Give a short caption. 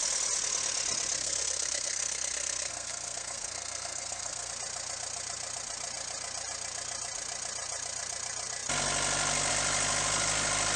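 1951 Ferguson TED20 tractor's four-cylinder engine running as the tractor is driven.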